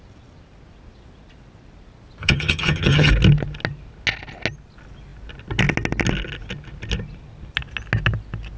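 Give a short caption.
Handling noise on a GoPro camera.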